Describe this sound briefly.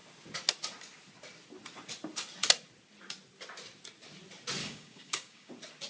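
Chess pieces being set down on a wooden board and chess clock buttons being pressed in fast blitz play.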